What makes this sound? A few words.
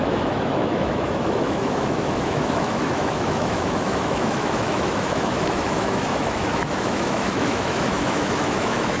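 river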